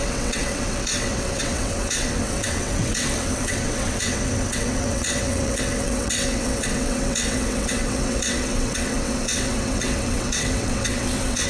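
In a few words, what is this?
clock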